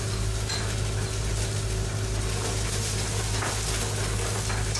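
Chopped onion sizzling as it fries in a pan on a gas stove, with a utensil stirring and a few light clicks against the pan. A steady low hum runs underneath.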